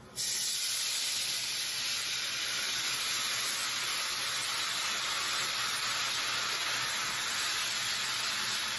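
Beef bone broth poured into hot, bubbling browned butter, sizzling as it hits the fat: a sudden loud hiss about half a second in that settles into a steady sizzle as the broth is whisked in.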